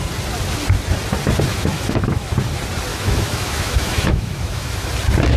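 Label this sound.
fireworks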